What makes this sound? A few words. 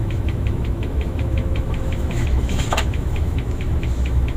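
ticking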